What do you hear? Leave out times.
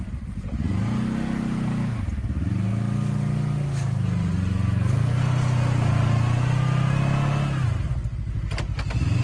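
Side-by-side UTV engine revving up and down over and over.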